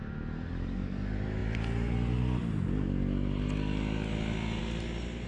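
A motor vehicle's engine passing by: it grows louder as it approaches, its pitch drops as it goes past about two and a half seconds in, and it fades as it moves away.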